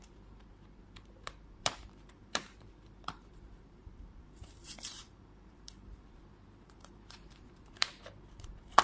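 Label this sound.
plastic wrapper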